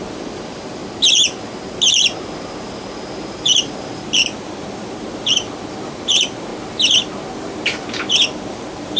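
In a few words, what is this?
budgerigar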